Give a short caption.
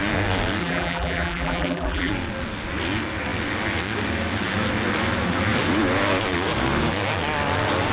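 Several MX2 motocross bikes racing, their engines revving up and down, the pitch rising and falling as they accelerate and shift through the turns.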